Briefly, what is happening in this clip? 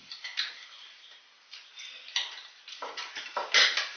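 Cutlery clinking and scraping against plates and dishes, in irregular short clatters throughout.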